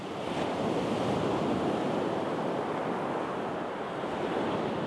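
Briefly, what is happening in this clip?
Pacific Ocean surf breaking on a beach.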